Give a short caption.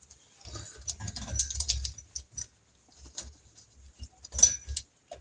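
Scattered small metal clicks, rattles and light knocks as a C-clamp-style valve spring compressor is adjusted and positioned against a Norton Commando cylinder head.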